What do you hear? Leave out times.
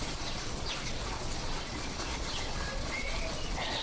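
Steady background hiss of an outdoor recording with faint, scattered bird chirps.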